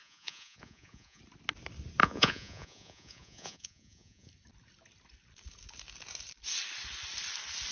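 Salad leaves and onion handled in a wooden bowl, with rustling and sharp taps, then a wood fire crackling with a few sparse pops. From about two-thirds of the way through, a steady sizzle rises as a fish fillet is laid on a stone slab heated over the fire.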